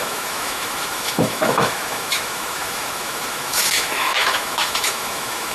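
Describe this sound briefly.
Scissors snipping and wooden craft sticks clicking as they are handled, in scattered short sounds with quiet gaps between them.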